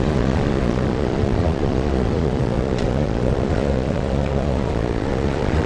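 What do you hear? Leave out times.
Sea surf washing over a rocky shore, mixed with wind rumbling on the microphone: a steady, dense noise with a few faint clicks.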